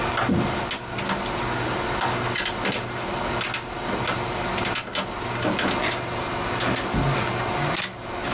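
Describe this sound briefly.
Scattered light clicks and ticks of screws and a screwdriver against a desktop computer's metal case as the side-panel screws are turned back in, coming irregularly with short clusters of several clicks.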